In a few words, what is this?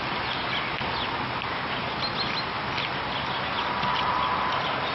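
outdoor ambience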